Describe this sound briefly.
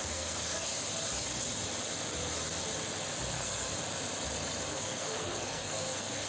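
Squid and bell-pepper stir-fry sizzling steadily in a hot non-stick pan, the oyster-sauce mixture just poured in.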